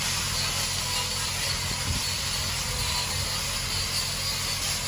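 Stick welding with a 7018 rod: the arc crackles and sizzles steadily. Under it runs the low, steady hum of the engine-driven welding machine, and there is a brief thump about one and a half seconds in.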